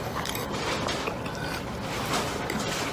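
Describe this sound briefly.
Close-up chewing and lip-smacking of a mouthful of macaroni and cheese.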